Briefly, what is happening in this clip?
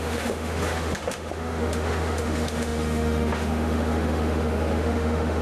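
Forestry forwarder's diesel engine running steadily while its hydraulic crane grapple handles brushwood.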